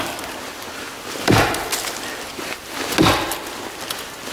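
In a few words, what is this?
axe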